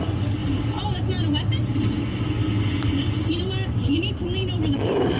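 Television audio re-recorded through the air by a phone: faint, indistinct voices over a steady low hum, with a short, louder rush of noise about five seconds in.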